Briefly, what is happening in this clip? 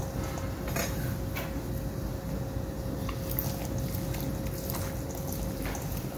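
Wet squelching and slapping of a hand rubbing chopped seasoning into a raw whole chicken in a stainless steel bowl, with scattered sharp clicks and taps, over a steady low hum.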